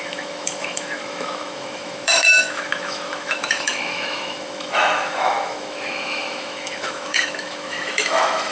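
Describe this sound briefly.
A metal fork and spoon clinking and scraping against a ceramic plate and glass serving bowls as rice and chicken korma are scooped and mixed. The taps are sharp and separate.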